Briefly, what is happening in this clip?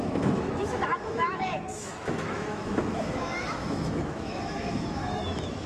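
Spectators' chatter and children's voices, crossed by several sharp knocks and thuds of hobbyweight combat robots hitting each other and the arena.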